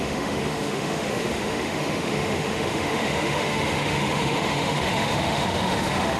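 Intercity coach's diesel engine running at low speed as the bus pulls slowly away from the departure bay, a steady engine note that grows gradually louder.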